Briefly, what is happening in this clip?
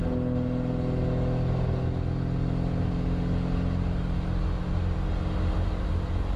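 Diesel pickup engine heard loud inside the cab through an exhaust stack standing in the bed, under hard acceleration.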